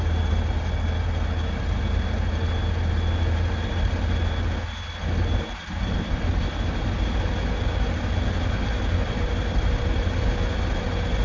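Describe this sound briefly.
Steady low drone of engine and road noise from a vehicle moving at highway speed, with a faint high whine held throughout.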